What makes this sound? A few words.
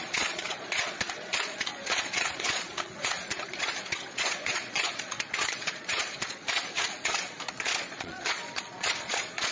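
clacking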